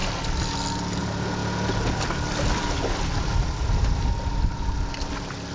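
Boat's outboard motor idling steadily, with a low rumble swelling louder about two and a half to four and a half seconds in and a few light knocks.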